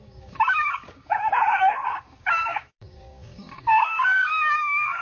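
Dog yelping and howling in four high-pitched cries, the last one long and wavering, while it tussles with a stuffed toy tiger.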